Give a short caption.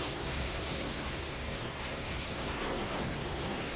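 High-pressure washer lance spraying water onto a truck cab's panels and wheel: a steady, loud hiss, brightest in the high range.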